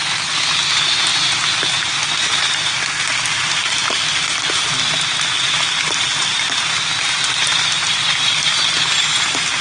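Steady rain, with scattered drops tapping close by.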